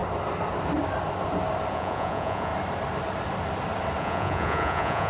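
Keisei 3000 series electric commuter train running, heard inside the passenger car: a steady rumble of wheels on rail, with one sharper knock about half a second in. A faint steady whine from its Toyo IGBT-VVVF inverter traction equipment sits under the rumble in the second half.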